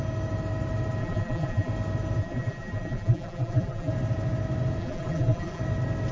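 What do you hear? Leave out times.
Helicopter cabin noise in flight: a steady, loud drone from the rotor and engine, with several steady whining tones held above it.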